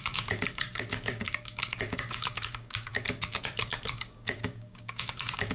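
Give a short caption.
Dierya DK63 60% mechanical keyboard with clicky blue switches and thick aftermarket keycaps, typed on fast in runs of clicks broken by a few short pauses.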